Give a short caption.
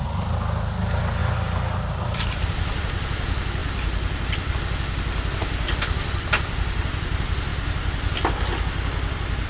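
Can-Am Defender side-by-side engine running steadily.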